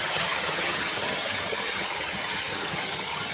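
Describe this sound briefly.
N-gauge model electric train running on viaduct track.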